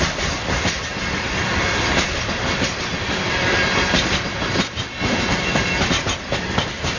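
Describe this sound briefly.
Freight train cars rolling past at close range: a steady rumble of steel wheels on rail, with quick repeated clicks as the wheels cross rail joints.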